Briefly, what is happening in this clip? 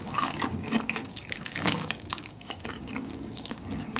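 Close-miked wet, sticky chewing and lip-smacking of saucy tteokbokki: a dense run of small moist clicks and smacks.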